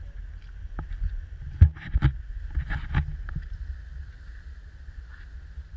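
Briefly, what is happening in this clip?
Footfalls and jolts of a body-worn camera on a rocky, scrubby trail, with wind rumbling on the microphone.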